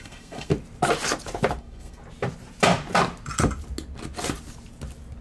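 A sealed trading-card box being handled on a tabletop: a run of cardboard knocks and scrapes, the loudest two about three seconds in, then softer scratching as a box cutter cuts into the box's seal.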